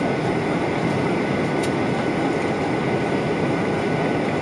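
Steady cabin noise of a Ryanair Boeing 737-800 in cruise: an even roar of engines and airflow with a steady high whine over it.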